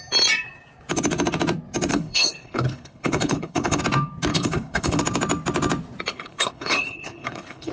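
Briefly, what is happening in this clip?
Quick bursts of sharp metal-on-metal strikes, a hammer tapping on the bare rear wheel hub of a Chevrolet Aveo during a rear wheel bearing replacement, several rapid runs of taps with a ringing tone.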